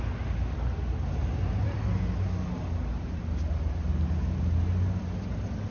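Street traffic: a motor vehicle's engine running with a steady low hum, over general city street noise.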